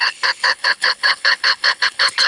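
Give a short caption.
Junglefowl calls from a lure recording.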